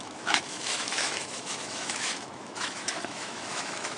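Large zucchini leaves and stems rustling as a hand pushes through them, in a few short irregular rustles, the sharpest about half a second in.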